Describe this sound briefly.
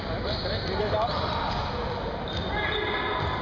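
Basketball bouncing on a hardwood gym floor during play, with players' voices echoing through a large hall.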